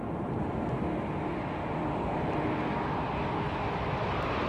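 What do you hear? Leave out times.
Jet airplane engines.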